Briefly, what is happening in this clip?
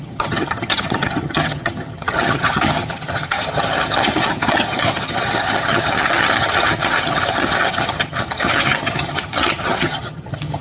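Plastic packaging crinkling and rustling as it is handled close to the microphone, a dense run of crackles and clicks.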